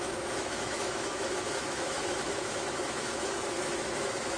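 Steady, even rushing noise of a running protein skimmer, its pump driving water through a Mazzei venturi injector that draws in air.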